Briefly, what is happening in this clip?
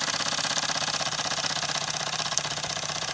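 Wilesco D10 toy steam engine running steadily on solid-fuel-fired steam. Its small oscillating cylinder chuffs rapidly, and the flywheel and belt-driven governor whir, with a few light ticks. Its vibration rattles on the ceramic tile it sits on, which makes it sound louder.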